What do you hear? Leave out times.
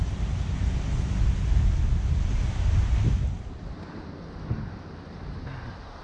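Wind buffeting the microphone over choppy water slapping around the kayak.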